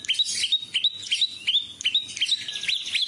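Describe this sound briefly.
Caged prinia (prenjak) singing a long, unbroken run of rapid, sharp, high repeated notes, mixed with harsh scratchy bursts.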